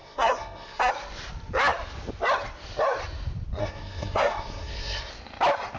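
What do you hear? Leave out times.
Pit bulls barking, about ten short barks at uneven intervals.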